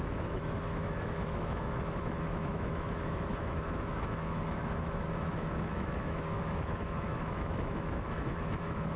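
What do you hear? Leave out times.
Boat engine running steadily under way, a constant hum with water rushing and splashing along the hull in choppy sea.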